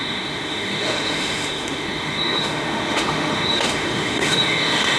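A steady high night chorus of insects and frogs, with a few sharp footsteps about four seconds in, two of them louder, as someone walks past.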